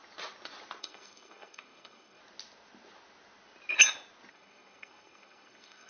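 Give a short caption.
Fingers mixing rice on a stainless steel plate, with scattered small clicks and scrapes against the metal.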